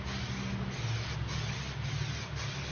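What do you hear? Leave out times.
Hydro-dipping activator sprayed in quick short bursts onto transfer film floating on water, a string of about a dozen hissing spurts.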